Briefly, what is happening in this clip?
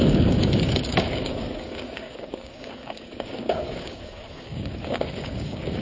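Wind rumbling on the camera microphone and tyres running over a dirt trail on a fast mountain-bike descent.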